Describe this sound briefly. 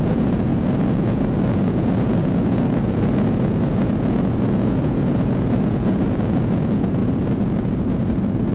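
Cabin noise of a Boeing 737-200 with its Pratt & Whitney JT8D turbofans landing.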